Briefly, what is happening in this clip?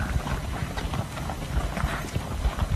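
Hooves of a string of saddled mules clopping on a packed dirt trail: a faint, irregular patter of many steps.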